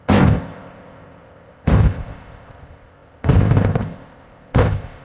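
Aerial firework shells bursting: four loud bangs about a second and a half apart, the third a quick rattle of several reports, each trailing off in an echo.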